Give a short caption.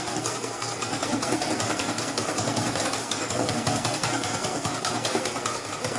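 Wire balloon whisk beating a thick egg and cornflour mixture in a stainless steel bowl.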